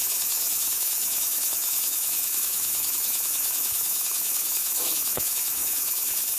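JPT MOPA 100 W fiber laser engraving aluminium: a steady high-pitched buzzing hiss that starts abruptly, with one sharp click about five seconds in.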